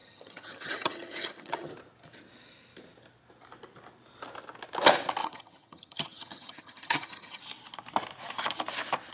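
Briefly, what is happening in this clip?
A Funko Pop cardboard window box and its clear plastic insert being handled and opened by hand: crinkling and rustling of plastic and cardboard in irregular bursts, with a few sharper snaps.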